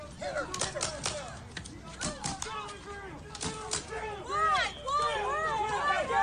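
Several people shouting and screaming in short, repeated cries that rise and fall in pitch, growing louder in the second half, with a few sharp cracks in the first half.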